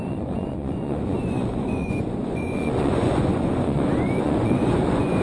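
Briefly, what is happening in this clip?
Wind rushing over the camera microphone in paraglider flight, rising and falling in slow swells. Through it a variometer beeps in runs of short high beeps whose pitch steps and glides up and down, with short pauses between runs: the vario signalling climb in lift.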